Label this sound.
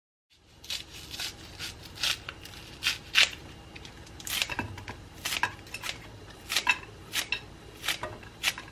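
scissors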